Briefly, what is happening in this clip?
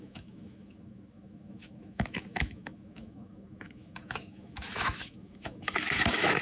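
Paper envelope being handled and opened.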